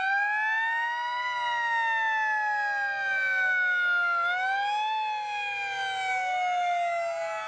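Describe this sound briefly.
Sirens of several passing fire trucks wailing and overlapping.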